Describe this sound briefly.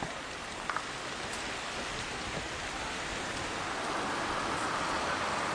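Outdoor street noise with traffic.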